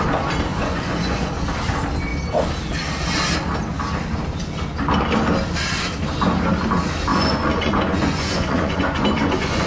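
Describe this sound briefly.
Hydraulic excavator's diesel engine running steadily under load.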